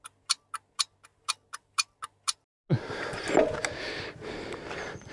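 Clock ticking, about four sharp ticks a second over dead silence, stopping after about three seconds. Then steady outdoor noise with wind comes back, with a single knock about half a second later.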